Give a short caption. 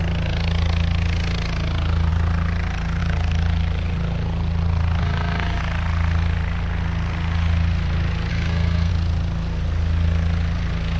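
Helicopter running with its rotor turning.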